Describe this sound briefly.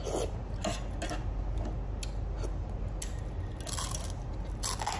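Eating sounds: chewing and biting into a crusty toasted bun and tearing it apart, with a spoon and fork clicking and scraping against a small metal dish.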